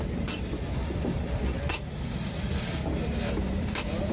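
Three sharp metal clacks of a steel spatula striking a hot flat griddle as a burger is pressed and toasted, over a steady low rumble.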